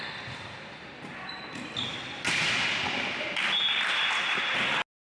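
Volleyball being struck and bouncing on an indoor court, sharp slaps and thuds among the players' voices, echoing in a large gym hall. The sound cuts out completely for a moment near the end.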